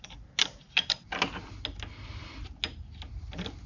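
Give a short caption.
A wrench and metal tool parts clicking and clinking on a lathe's quick-change tool post while the cutting-tool height is adjusted.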